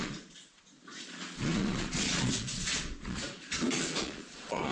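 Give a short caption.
A man's low grunts and muttered, wordless vocal noises, in two stretches, as he strains to catch a trapped bird.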